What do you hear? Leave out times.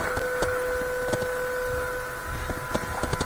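Stock brushed motor and geared drivetrain of an MN78 1/12 RC crawler whining at a steady pitch as it drives through snow.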